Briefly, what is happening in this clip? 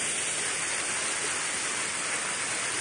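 Fast-flowing floodwater rushing and churning into white foam around people wading through it: a steady, even rush of water.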